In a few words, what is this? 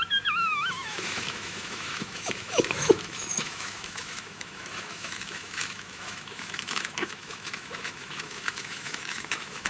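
puppy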